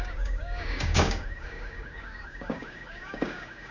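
A picture frame knocking against the wall as the room shakes, over a low rumble that fades away. There is one hard knock about a second in and lighter knocks later, with a faint repeating high warble behind.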